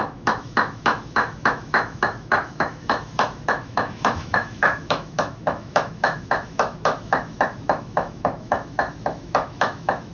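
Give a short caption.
Tok sen massage.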